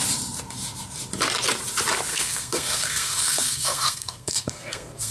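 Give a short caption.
Paper pages of a handmade junk journal being turned by hand.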